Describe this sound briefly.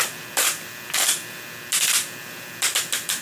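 Adjusting grip of an Armstrong click-type micrometer torque wrench clicking as it is turned to set the torque. A string of short, sharp clicks.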